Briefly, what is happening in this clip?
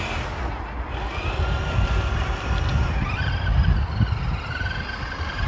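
Electric motors and geartrains of 1/10 scale RC crawler trucks whining as they drive, the pitch rising and falling with the throttle, over an uneven low rumble.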